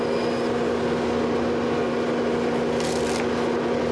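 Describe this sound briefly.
Tracked skid steer's diesel engine running steadily at constant throttle while its hydraulic tree shear sections a downed tree trunk, with a handful of brief sharp cracks as the blade snips through the wood.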